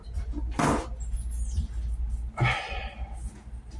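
A single sharp knock of a hand on the tabletop among the playing cards, a little under a second in, followed by a softer brief brushing sound later on.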